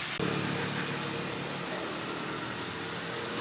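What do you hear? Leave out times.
Buns water-frying in a large flat pan, a steady crackling sizzle and hiss.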